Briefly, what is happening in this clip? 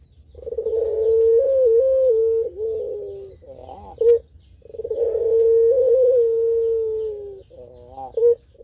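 Puter pelung (ringneck dove) cooing over and over.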